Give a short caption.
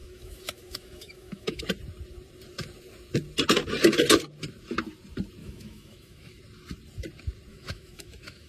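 Farrier's hoof nippers cutting a large horse hoof.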